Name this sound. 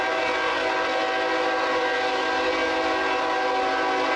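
train horn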